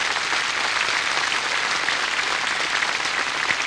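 A large open-air crowd applauding: dense, steady clapping from thousands of hands.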